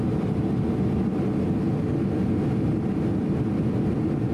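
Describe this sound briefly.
Steady cabin noise of a Boeing 767-300 airliner in flight on its descent: a constant rush of engine and airflow noise with a steady low hum running through it.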